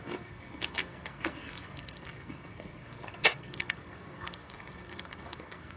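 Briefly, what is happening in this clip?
Close-miked wet eating sounds of two people sucking and chewing sauce-coated adobo chicken feet: lip smacks, slurps and many sharp mouth clicks.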